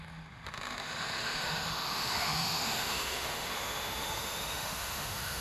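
OO-gauge Lima Class 50 model locomotive, refitted with a CD motor, running past on the track with a steady whir of motor and wheels; it grows louder about half a second in, with a faint whine that falls in pitch as the train passes. The even whir fits a smooth-running remotored loco.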